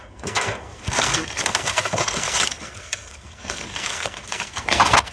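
Rummaging through garbage in a dumpster: plastic trash bags rustling and crinkling, with bottles and other rubbish shifting and clicking. There is a louder crunch about four and a half seconds in.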